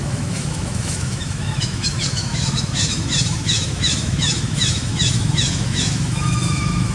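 A bird calling a quick series of high falling notes, about three a second, for some four seconds, followed near the end by a short steady call, over a steady low engine-like hum.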